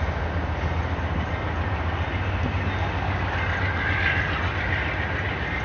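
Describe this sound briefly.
Passenger train's stainless-steel cars rolling past close by with a steady rumble of wheels on rail.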